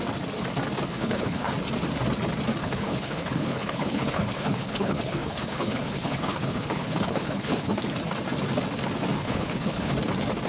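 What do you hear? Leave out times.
Light rain falling steadily in pine woods: an even hiss of countless small drops ticking on pine needles, branches and the needle-covered forest floor.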